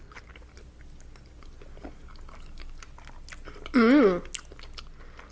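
Close-miked chewing of soft boiled dumplings: faint wet mouth clicks and smacks. About three and a half seconds in comes one short, loud hummed "mmm" that wavers in pitch.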